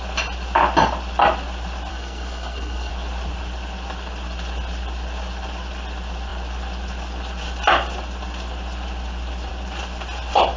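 Pieces of beef sizzling steadily in a frying pan, with a few sharp knocks on a wooden cutting board as a knife and an onion are handled: three close together about half a second in, then single ones past the middle and near the end.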